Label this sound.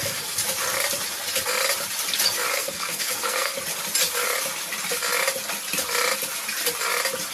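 hand pump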